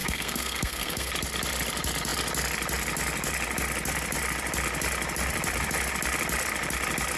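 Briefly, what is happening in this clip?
ET6 model hit-and-miss engine, a tiny single-cylinder, running with a fast, regular beat of firing strokes, firing almost every time rather than hitting and missing.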